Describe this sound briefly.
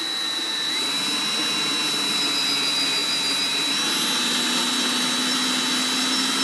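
Cordless drill on low speed turning a reamer in the exhaust valve guide of a Briggs & Stratton 5 hp flathead's aluminum block, reaming the old guide out to take a new bushing.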